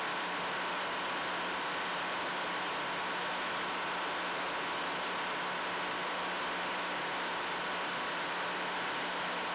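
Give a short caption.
Old Meadows circular sawmill running, its large circular blade spinning on a belt drive: a loud, even drone with a steady hum that does not change.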